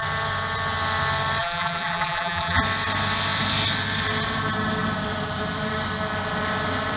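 Skydio 2 quadcopter hovering, its motors and propellers giving a steady multi-tone whine that eases slightly in level. A single faint click comes about two and a half seconds in.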